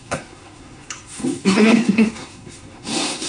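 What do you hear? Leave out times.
Eating noises from someone with a mouthful of banana: muffled chewing and breath sounds, with a few soft rustles and tears of banana peel as a banana is stripped.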